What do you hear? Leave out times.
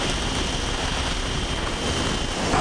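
Wind and road noise of a scooter being ridden, heard from the rider's camera, with heavy low wind rumble on the microphone.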